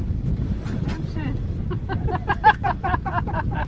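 Wind buffeting the microphone as a steady low rumble, with excited voices and laughter coming in about halfway through.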